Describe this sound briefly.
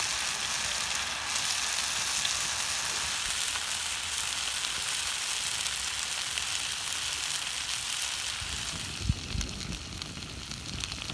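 Food frying in hot oil in a pan. A few sharp crackles come over a faint sizzle.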